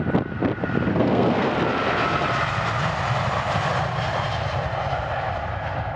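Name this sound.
jet airliner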